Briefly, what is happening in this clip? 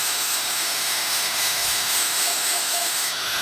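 A steady low hum.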